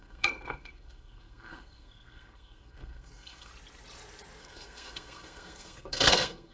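A short metallic clink with a brief ring about half a second in, then water running from a kitchen tap for a few seconds, which stops with a loud knock near the end.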